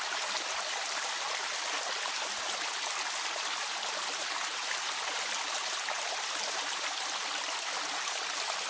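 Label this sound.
stream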